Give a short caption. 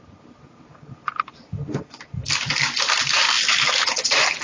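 An Upper Deck Ice hockey card pack's wrapper being torn open and crinkled by hand: a few faint clicks.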